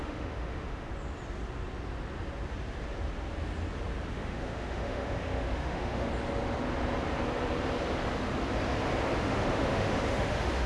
Moscow, Shipilovskiy pr. - Morning, Street Cleaning
Street cleaning, Street traffic